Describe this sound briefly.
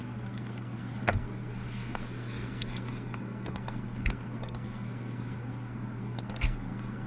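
Scattered light clicks and taps at irregular intervals, over a steady low electrical hum.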